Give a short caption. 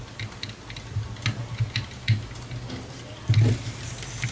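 Irregular small clicks and taps of a screwdriver and wire ends being worked into the screw terminals of a small circuit board, over a low steady hum.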